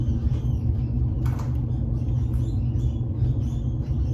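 Pet rats squeaking in their cage: many short, high squeaks in quick succession over a steady low hum, with a single click about one and a half seconds in.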